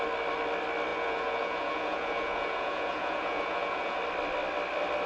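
Hamilton Beach stand mixer running steadily on its low speed, a constant motor hum with a few held tones, as the beater creams Greek yogurt with sugar in a steel bowl.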